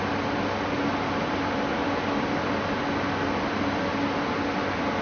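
ÖBB Talent electric multiple unit standing at the platform, its ventilation and auxiliary equipment giving a steady hum and whir with a low tone.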